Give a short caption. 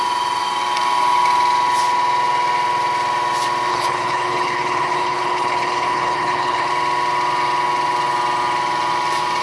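Hobart HCM300 vertical cutter/mixer running, its 5 hp motor spinning the cutter knives with a steady whine.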